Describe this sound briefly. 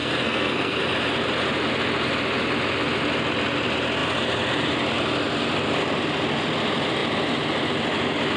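Mahindra 265 DI tractor's three-cylinder diesel engine running steadily while it drives a grain thresher, the engine's even drone mixed with the thresher's continuous mechanical whirr and rattle.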